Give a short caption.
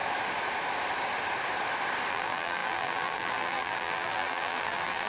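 Large waterfall pouring down a rock face.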